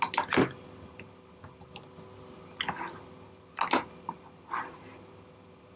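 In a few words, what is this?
mouse click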